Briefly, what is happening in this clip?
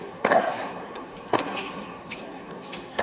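Tennis rally.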